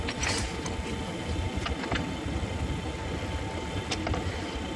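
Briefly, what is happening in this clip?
Mini lathe running with a steady motor hum and a thin whine, a twist drill in the tailstock drill chuck sitting in the spinning workpiece.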